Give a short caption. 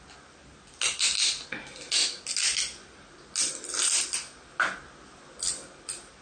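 Cooked king crab legs being pulled and broken apart by hand.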